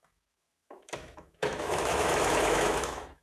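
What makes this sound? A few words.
sewing machine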